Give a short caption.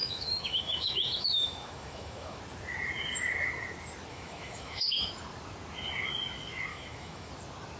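Wild birds calling outdoors.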